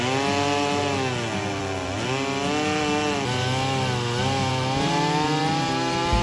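Stihl gas chainsaw cutting into an eastern white pine log, its engine pitch rising and falling, dipping twice as the chain bites, then climbing steadily near the end.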